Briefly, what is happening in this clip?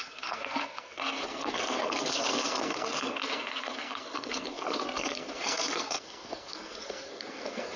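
Mountain bike tyres crunching over loose gravel, with the bike rattling.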